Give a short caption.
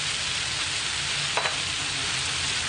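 Diced chicken, potato, peas and mushrooms sizzling steadily in a nonstick frying pan while being stirred with a wooden spatula.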